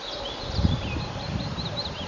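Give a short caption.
Wild songbirds singing outdoors: repeated high chirping phrases, several of them quick descending trills, over a faint steady background hum. A few brief low rumbles break in.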